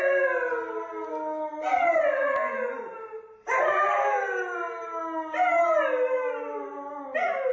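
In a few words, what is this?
dog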